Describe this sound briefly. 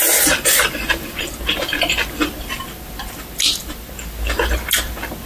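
Close-miked eating: chewing of spicy whelk noodles with many small wet mouth clicks.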